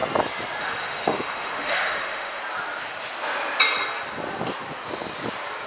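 A few dull thuds and knocks over faint voices and hall noise, with a brief high squeak-like tone about three and a half seconds in.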